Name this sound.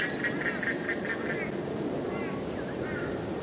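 animal call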